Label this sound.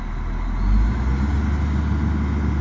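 wheel loader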